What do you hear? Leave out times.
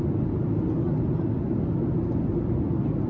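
Steady low cabin drone inside a Boeing 737-8 MAX climbing out after takeoff: the CFM LEAP-1B engines and the rush of air along the fuselage, heard from a window seat. The sound stays even throughout, mostly low rumble.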